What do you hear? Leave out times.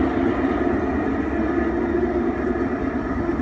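Large-scale garden model train running on its track and moving away.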